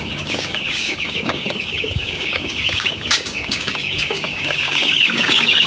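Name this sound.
chick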